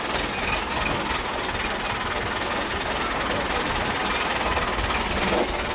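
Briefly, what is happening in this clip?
Diesel engine of a Hydra pick-and-carry crane running steadily.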